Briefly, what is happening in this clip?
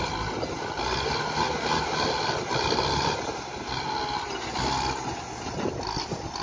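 Kubota farm tractor's diesel engine running steadily under load as it pushes and ploughs dry soil.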